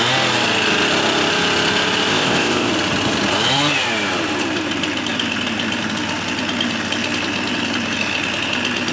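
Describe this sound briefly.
A compact tractor's engine idling steadily.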